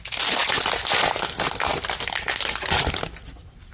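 Foil wrapper of a Pokémon TCG booster pack crinkling as it is handled and opened, a dense run of crackles that dies away after about three seconds.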